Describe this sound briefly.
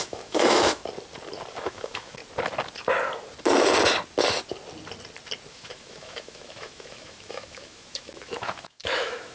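Close-up eating sounds.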